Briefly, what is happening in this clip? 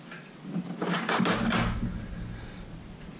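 Several separate clicks and knocks of tools being handled on a workbench: needle-nose pliers set down.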